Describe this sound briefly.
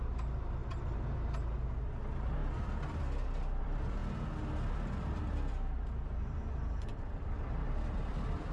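Universal U650 tractor's four-cylinder diesel engine running steadily under load, heard from inside the cab.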